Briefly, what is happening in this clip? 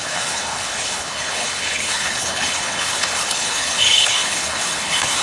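Railway station platform ambience fading in: a steady background of distant voices and activity.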